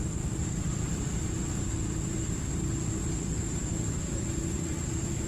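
Steady low rumble of outdoor background noise, with a thin constant high-pitched whine above it.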